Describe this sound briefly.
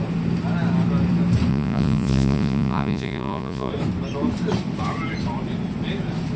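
Bus engine running and road noise heard from inside the cabin while driving, a steady low hum. Two bursts of hissing cut in.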